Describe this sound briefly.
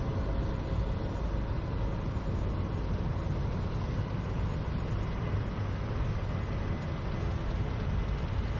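Case IH combine harvester running under load while cutting wheat: a steady, loud drone of engine and threshing machinery.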